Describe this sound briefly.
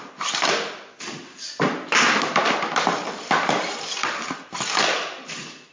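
Hockey pucks being shot off a plastic shooting board with an Easton Synergy EQ50 stick.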